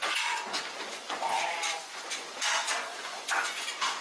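Sheep bleating, with a few sharp knocks and rattles from the metal weighing crate as the ram is handled in it.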